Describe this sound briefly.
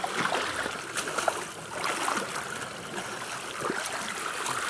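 Muddy creek water running and splashing as soldiers in ghillie suits crawl through it, with scattered sharper splashes.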